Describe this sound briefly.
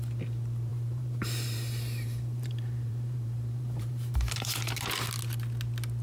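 Paper handling.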